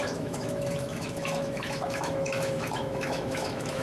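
A dog lapping water from a metal bowl: a run of quick wet laps, about three or four a second, over a faint steady hum.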